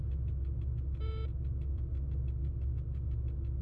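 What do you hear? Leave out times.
Steady low rumble and hum inside an electric freight locomotive's cab as it rolls slowly.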